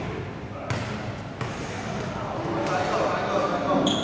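A basketball bouncing on an indoor court floor: two sharp bounces about a second in and about half a second later, then fainter knocks.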